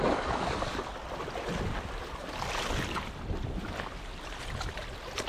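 Wind on the microphone over washing sea water, a steady rushing noise that swells briefly in the middle, with a few faint clicks.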